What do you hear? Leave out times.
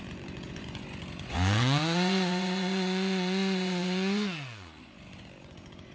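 Stihl MS 362 two-stroke chainsaw bucking a log.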